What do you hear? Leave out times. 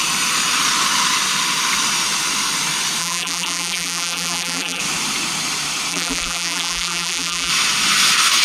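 Steam hissing out of a pressurised 12-volt portable electric water boiler as its lid is opened, releasing the pressure built up inside.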